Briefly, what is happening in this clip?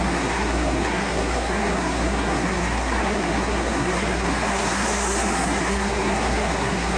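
Saltwater aquarium equipment running: a steady low hum with a rushing of circulating water.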